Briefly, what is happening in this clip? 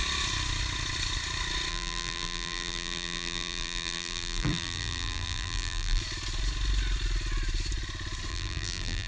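Honda CRF110 pit bike's small single-cylinder four-stroke engine running at low, fairly steady throttle, its pitch wavering gently, over a constant low rumble. Occasional sharp knocks and clatter from the bike jolting over rough ground.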